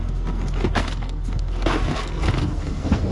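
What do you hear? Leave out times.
Rummaging through a rear cargo drawer of recovery gear.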